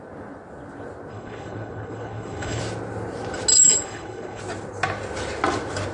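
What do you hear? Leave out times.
Hand tools clicking and clanking against steel while unbolting the 14 mm bolts of an ATV's lower control arm. Scattered clicks early on, a quiet stretch.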